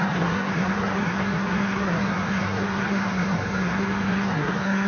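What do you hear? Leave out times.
Oleo-Mac GV53TK lawn mower's four-stroke engine running steadily at constant speed, with its oil-soaked air filter removed.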